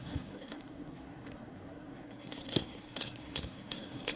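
Light, sharp plastic clicks and taps of fingers handling an LED fidget spinner: a few at first, then a quicker run of them in the second half.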